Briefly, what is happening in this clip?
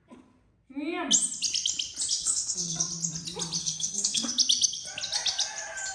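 Infant macaques calling: a few short rising-and-falling coos.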